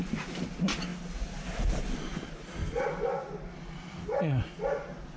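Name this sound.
dog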